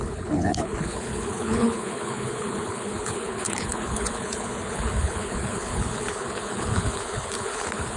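Many honeybees buzzing steadily around and over an open hive, a dense, continuous hum from a colony flying about agitated and disoriented, which the beekeeper suspects is robbing. A few faint clicks sound here and there.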